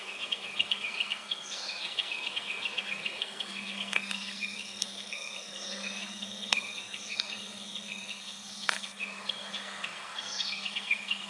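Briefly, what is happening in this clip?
Songbirds singing.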